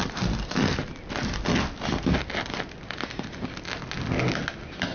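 Knife sawing down through a crusty sourdough loaf, the dark crisp crust crackling and crunching unevenly as the blade goes through.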